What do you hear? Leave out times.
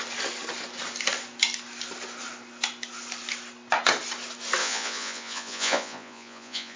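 Cardboard packing box being opened and unpacked by hand: a utility knife cutting through the tape, flaps folded back and a boxed instrument case scraped and lifted out, with many short knocks and clicks and two longer stretches of cardboard scraping and rustling.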